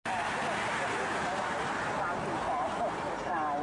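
Steady road noise from a convoy of pickup trucks passing on a highway, with a voice talking over it, clearer near the end.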